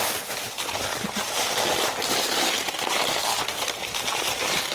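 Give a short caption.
Gift-wrapping paper and tissue paper being torn and crumpled by hand, a continuous rustling and ripping full of small crackles.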